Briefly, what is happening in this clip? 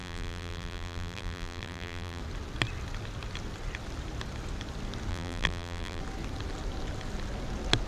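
Rain falling on open marsh water: a steady hiss.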